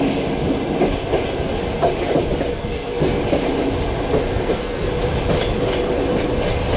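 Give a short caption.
Passenger train compartment coach running on the track, heard from its open window: a steady rolling rumble with the clickety-clack of wheels over rail joints and a faint steady tone.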